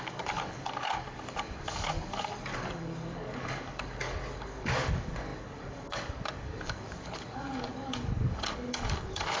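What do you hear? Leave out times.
Irregular plastic clicks and taps from the casing of a Clancor handheld terminal being handled and pried at with a small tool.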